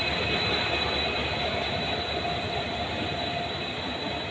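WDG-4 (EMD GT46MAC) diesel-electric locomotive passing close by, its engine running and its wheels rolling on the rails, with a steady high whine through it. It slowly gets quieter as the locomotive moves away.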